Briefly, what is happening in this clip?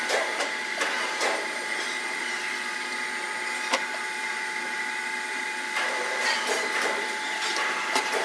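Factory machinery sped up fivefold, with a steady high machine whine. Scattered sharp clicks and knocks and several short noisy surges come through the whine.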